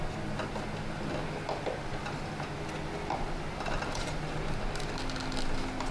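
Scattered light clicks and taps of hard plastic as hands handle a truck tail light housing and its bulb sockets.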